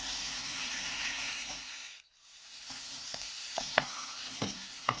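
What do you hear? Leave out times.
Minced meat and onions sizzling in a frying pan.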